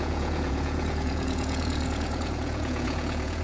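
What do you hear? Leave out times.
Belarus tractor's diesel engine running steadily, a low even drone with no revving.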